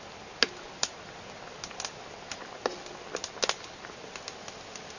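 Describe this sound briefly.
Chicken wings boiling in a wide metal pot of water: a steady hiss with scattered sharp pops and clicks, as a wooden spoon stirs and scoops the wings out into a bamboo basket.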